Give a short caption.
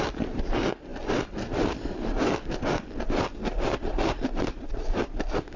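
Close-miked crunching of shaved ice: a spoon scraping through a tray of shaved ice and icy mouthfuls being bitten and chewed, a dense crackle that hardly lets up.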